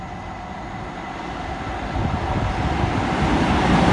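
Class 47 diesel locomotive 47312, its Sulzer twelve-cylinder engine running as it approaches hauling a train of coaches, growing steadily louder throughout.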